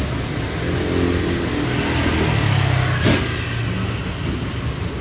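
A motor vehicle's engine running close by, a steady low rumble that swells a little around the middle, with a short click a bit over three seconds in.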